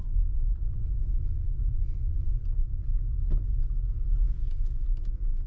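Low, steady rumble inside a car's cabin as it drives over a rough, bumpy farm lane of worked-up sod, with a few light knocks.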